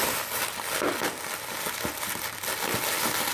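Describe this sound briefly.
Clear plastic bubble wrap crinkling and rustling as a small dog paws, digs and bites at it, with a few louder sharp cracks among the rustle.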